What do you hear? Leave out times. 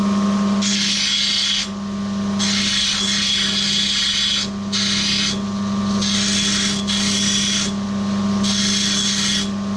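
Wet lapidary grinding machine's motor running with a steady hum.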